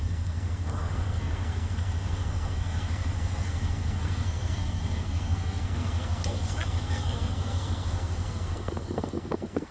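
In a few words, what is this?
engine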